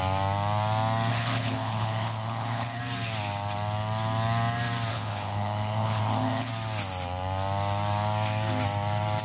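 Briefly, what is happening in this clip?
Backpack brush cutter's engine running hard while cutting tall, thick grass.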